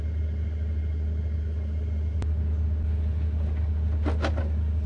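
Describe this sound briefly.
Steady low machine hum.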